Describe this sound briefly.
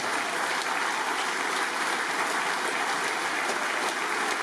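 A large concert audience applauding steadily in a church, the clapping running on evenly.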